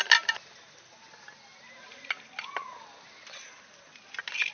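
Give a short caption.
Metal serving spoon scraping and clinking against an earthenware pot while scooping steamed broken rice onto plates.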